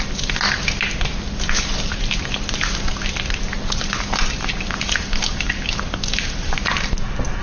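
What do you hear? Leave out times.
Close-miked ASMR trigger sounds imitating water: irregular wet clicks and drips, like a tap dripping into a sink.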